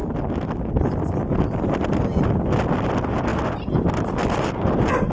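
Wind buffeting a phone's microphone on the open deck of a moving ferry, in uneven gusts.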